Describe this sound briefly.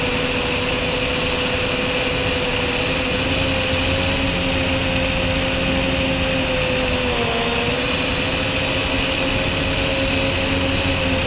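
Brushless motors and propellers of an MJX Bugs 3 quadcopter on a 2S battery in flight, heard from the camera mounted under the drone: a steady whine over a hiss of prop wash.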